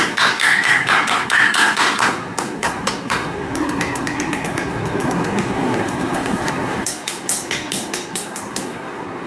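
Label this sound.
head massage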